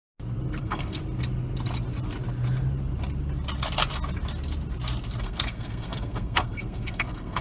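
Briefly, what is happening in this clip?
Small clicks and rattles of objects being handled as a dropped ring is searched for down by a car seat, over a steady low hum in the car cabin.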